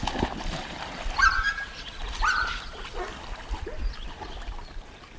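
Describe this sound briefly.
A black dog wading into a pond and swimming: soft splashing and lapping of water as it paddles, with a few sharper splashes.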